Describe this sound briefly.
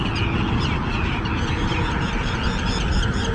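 A flock of terns calling.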